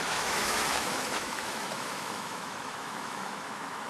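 Steady outdoor rushing noise, a hiss without pitched tones or much low rumble, easing a little over the seconds.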